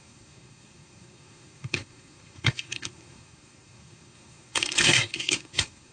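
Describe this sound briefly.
Hard plastic CD jewel case being handled.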